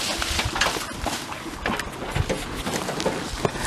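Armfuls of cut cane stalks and leaves rustling and crackling as they are lifted out of a wheelbarrow and tossed over, with many small scattered clicks.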